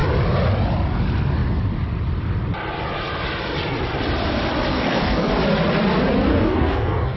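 Dassault Mirage F1's Atar 9K-50 turbojet passing low overhead on landing approach: a loud, steady jet rumble with a sweeping, phasing whoosh as the aircraft goes by. About three seconds in the sound cuts abruptly to a second low pass, which sweeps down and back up again.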